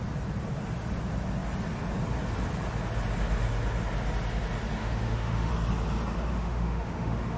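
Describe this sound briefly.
Steady rain with low rolling thunder.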